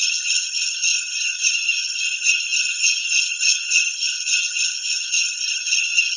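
Sleigh bells jingling in a steady shaken rhythm, about two to three shakes a second, bright and high with nothing else underneath.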